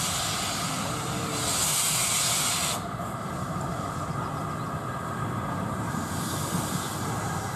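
LMS Black Five 4-6-0 steam locomotive approaching with its cylinder drain cocks open: a loud steam hiss that cuts off suddenly about three seconds in as the cocks are closed. The locomotive's running rumble follows as it rolls closer.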